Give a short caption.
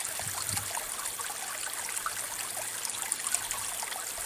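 Steady outdoor background hiss, strongest high up.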